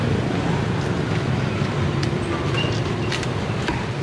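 Steady low rumble of street traffic. A few sharp knocks of a cleaver cutting through roast pork onto a wooden board stand out above it, the sharpest about four seconds in.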